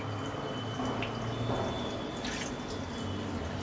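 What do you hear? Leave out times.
Batter-coated stuffed green chillies (mirchi vada) deep-frying in hot oil in a steel kadai: a steady sizzle full of crackling and small pops.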